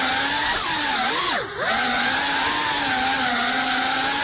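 FPV quadcopter's brushless motors and propellers whining steadily, heard close from the camera mounted on the drone. About a second in the pitch falls and wavers, then dips sharply with a brief drop-out as the throttle is chopped, before coming straight back up to a steady whine.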